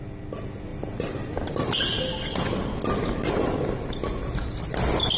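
Badminton doubles rally: a series of sharp smacks of rackets hitting the shuttlecock, loudest about one and a half and four and a half seconds in. Short high squeaks of court shoes on the hall floor come with the hardest hits.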